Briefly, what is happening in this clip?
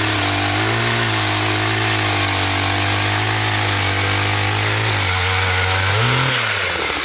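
Gas-powered ice auger's small two-stroke engine running as it bores a hole through lake ice.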